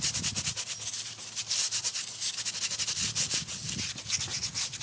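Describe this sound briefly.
Bristle brush scrubbing a wet, soapy rubber tire sidewall in rapid back-and-forth strokes.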